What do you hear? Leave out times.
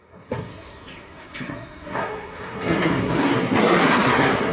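Footsteps knocking on the metal ramp and floor of an empty livestock trailer.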